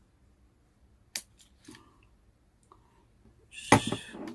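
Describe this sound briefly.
Water pump pliers squeezing a stiff plastic suspension-ball part into place on an RC car's carbon chassis.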